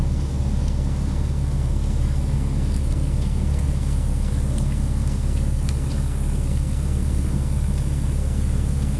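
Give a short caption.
Vehicle engine running steadily at low revs, an even low drone.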